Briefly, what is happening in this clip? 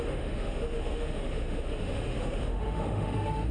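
Sportfishing boat's engine running steadily under way, with wind and water rushing past.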